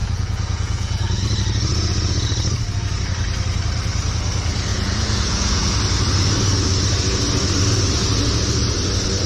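Royal Enfield motorcycle engine running steadily while riding, under a dense steady hiss that grows brighter about halfway through.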